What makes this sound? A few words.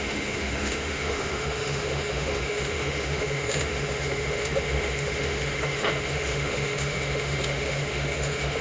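glass lathe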